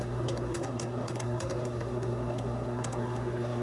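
Computer keyboard typing: a dozen or so irregular key clicks, over a steady low hum.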